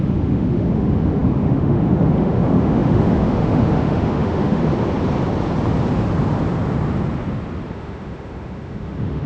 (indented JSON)
{
  "title": "Nantian Coast, 達仁鄉上南田 - the waves and Rolling stones",
  "date": "2018-03-28 08:27:00",
  "description": "Chicken crowing, Bird cry, Sound of the traffic, Sound of the waves, Rolling stones\nZoom H2n MS+XY",
  "latitude": "22.28",
  "longitude": "120.89",
  "altitude": "3",
  "timezone": "Asia/Taipei"
}